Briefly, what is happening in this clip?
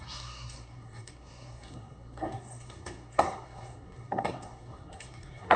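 Cutlery and dishes clinking during a meal.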